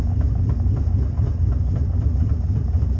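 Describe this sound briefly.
Dirt late model race car's V8 engine running at low speed, a steady deep rumble heard from inside the cockpit.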